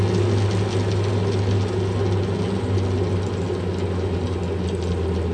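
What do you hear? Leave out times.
Pulley wheels of a trail cable car rolling along the steel cable, a steady mechanical hum with a low drone and faint ticking. It slowly fades as the car travels away over the river.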